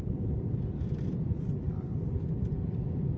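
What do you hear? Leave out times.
Steady low roar of an airliner cabin in flight, the jet engines and airflow heard from a window seat over the wing during the descent to land.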